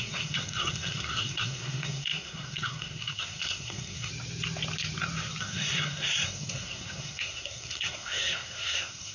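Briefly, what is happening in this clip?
Close-miked chewing of food, with many short sharp crunching clicks and wet mouth sounds.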